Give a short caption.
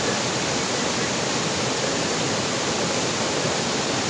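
A small rocky stream running, a steady, even rush of water.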